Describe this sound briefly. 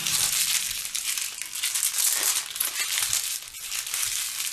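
Foil wrappers of 2011 Bowman Platinum baseball card packs crinkling and tearing as the packs are ripped open by hand.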